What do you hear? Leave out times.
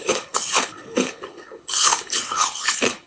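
Biting and chewing pieces of hard ice shaped like steamed buns, made by packing and freezing without water, close to the microphone: a steady stream of crisp crunches and crackles.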